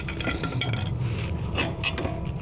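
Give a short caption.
Light metal-on-metal clinks and taps of a hand tool and loose bolts against the rusty brake backing plate and axle end of a Ford 9-inch rear axle being taken apart. The clinks come irregularly, some ringing briefly.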